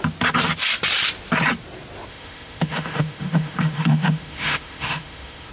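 A hand scraping and rubbing against the inside of a plastic bucket: a quick run of scratchy strokes for the first couple of seconds, then a string of lighter taps and scrapes as a thin bamboo stick is set in place on the bucket floor.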